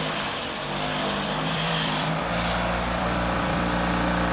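Bench grinder with a wire wheel running steadily. Its hum drops slightly in pitch and grows heavier about two and a half seconds in.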